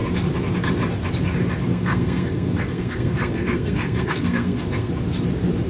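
Felt-tip marker drawing on a wooden spoon: faint, quick, irregular scratchy strokes of the tip on the wood.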